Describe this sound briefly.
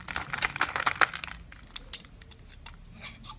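Snap-off utility knife blade shaving and scraping a bar of soap, the soap crumbling into flakes.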